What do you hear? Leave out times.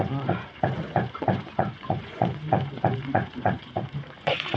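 Metal spatula scraping and knocking against a metal kadai in quick, regular strokes as pork pieces and onion are stirred and fried over a wood fire, with a low sizzle underneath.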